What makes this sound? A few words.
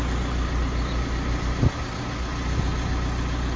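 van engine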